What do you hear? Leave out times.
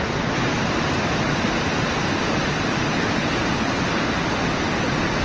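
Steady rushing of whitewater on the Brooks River at Brooks Falls, an even, unbroken wash of water noise with no separate splashes.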